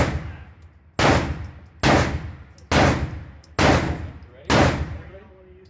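Handgun shots, six in all at about one a second, each ringing out briefly in the echo of an indoor range lane.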